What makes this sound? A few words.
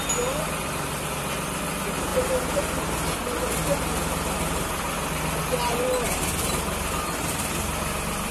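tractor engine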